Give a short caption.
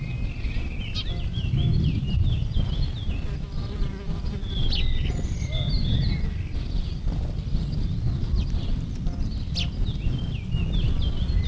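Small birds chirping and twittering in short clusters, over a continuous low rumble.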